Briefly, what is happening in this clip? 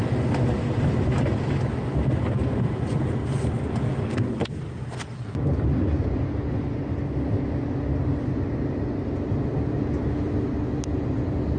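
Truck engine running with road noise, heard from inside the cab.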